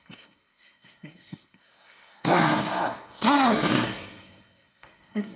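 High-torque Ingersoll Rand impact wrench driving screws into plywood, in two short bursts of about a second each, its pitch rising and falling with each burst.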